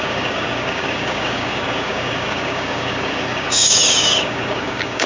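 Steady hum of a semi truck's diesel engine idling, heard from inside the cab, with a faint regular low pulse. A short hiss cuts in about four seconds in and lasts under a second.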